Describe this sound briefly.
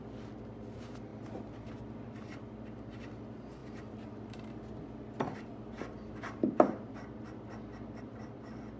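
Light workshop handling noise from a lever arm shock absorber being worked on: soft rubbing and scraping with small clicks.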